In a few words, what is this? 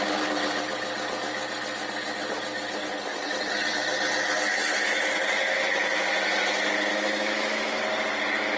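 car engine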